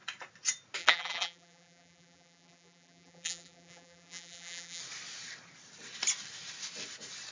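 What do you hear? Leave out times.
Small metal parts and tools of an ABU Ambassadeur 4600 CA baitcasting reel clinking and clicking as the reel is taken apart.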